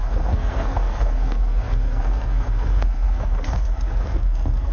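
Vehicle driving slowly along a rough dirt track, picked up by a camera mounted on it: a steady low rumble from the vehicle and wind on the microphone, with scattered small knocks and rattles as it goes over bumps.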